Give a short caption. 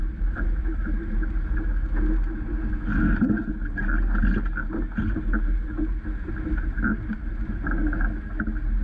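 Wind buffeting the microphone and water rushing and splashing past the hull of a Vaucluse Junior sailing dinghy moving fast in a gusty breeze, with occasional louder splashes of spray.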